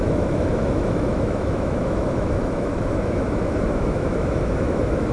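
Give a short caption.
Quadcopter's motors and propellers running steadily in flight, heard through its onboard camera's microphone as a constant loud rushing drone.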